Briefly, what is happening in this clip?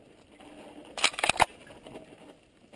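Mountain bike riding over a grassy dirt trail, heard from a camera on the rider.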